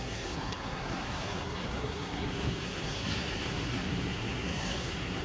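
Steady rumble and hiss of an idling motor vehicle, most likely a truck or bus, with no change in level.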